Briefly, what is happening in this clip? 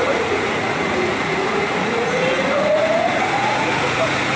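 A siren wailing slowly.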